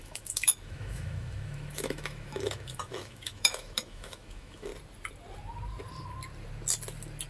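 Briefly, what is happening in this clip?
Spoon and fork clinking and scraping on ceramic plates in a string of sharp, irregular clicks, with chewing of crispy fried fish, over a low steady hum.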